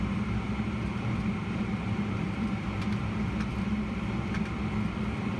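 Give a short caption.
Cabin noise of a Boeing 777-300ER taxiing, heard from a window seat.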